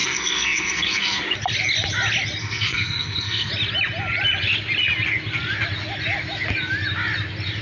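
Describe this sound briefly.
Many birds chirping and calling together in a morning chorus, with crows cawing among them, over a low steady hum.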